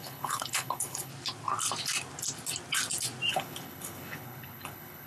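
A person biting into and chewing a piece of cooked chicken: a run of short wet smacks and clicks that thin out after about four seconds.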